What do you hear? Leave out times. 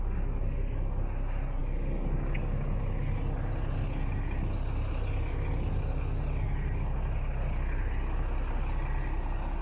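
An idling engine running steadily as a low hum over general street noise.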